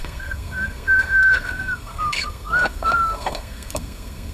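A thin, high whistle held near one pitch in short stretches with brief breaks, dipping and rising again about two and a half seconds in. A few faint, sharp clicks fall alongside it.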